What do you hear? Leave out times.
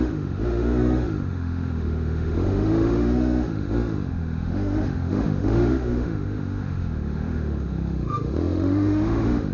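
Dirt bike engine on a trail ride.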